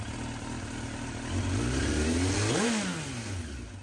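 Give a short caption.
1995 Suzuki GSX-R 1100's liquid-cooled inline-four idling through a brand-new full Yoshimura RS-3 stainless exhaust system.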